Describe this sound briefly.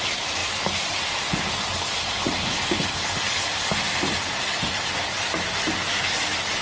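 Riced cauliflower sizzling and steaming in a hot nonstick frying pan with a little water just added, while a wooden spoon stirs it, scraping and knocking against the pan in scattered short clicks.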